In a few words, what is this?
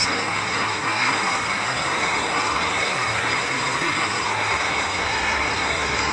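boat engine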